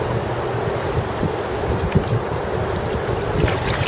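Steady rush of fast-flowing river water with wind buffeting the microphone, and a few faint short ticks over it.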